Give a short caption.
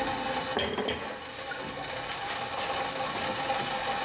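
Steady hiss and hum of an enamel kettle heating on a lit gas burner.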